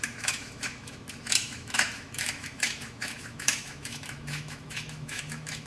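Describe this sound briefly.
Pepper mill grinding black pepper.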